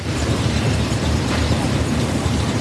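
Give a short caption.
Threshing rig at work: an Avery steam traction engine belted to a threshing machine, running steadily with a loud mechanical noise and a few sharp clicks.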